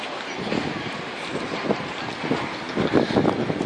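Wind buffeting the microphone in irregular gusts that grow stronger toward the end, over a steady outdoor background hiss.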